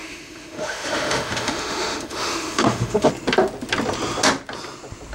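Hands rubbing and shifting the plastic housing of a small evaporative air cooler, followed by a few sharp plastic knocks and clicks as the unit is turned, the loudest about four seconds in.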